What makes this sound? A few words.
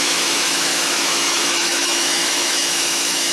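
pressure washer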